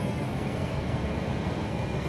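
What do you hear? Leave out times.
Inside a NABI 40-foot transit bus, heard from the cabin.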